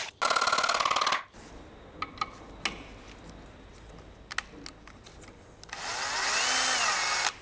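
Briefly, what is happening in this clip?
Cordless drill boring dowel-pin holes into a gearbox case, running in separate runs.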